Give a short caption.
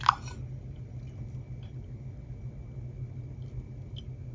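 Glass coffee server and ceramic cup being handled.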